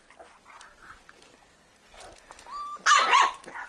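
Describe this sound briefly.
A puppy whimpering in a few short, falling whines.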